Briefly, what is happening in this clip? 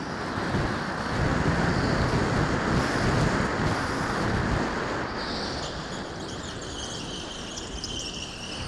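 Go-kart driving on an indoor concrete track, heard from a camera mounted on the kart.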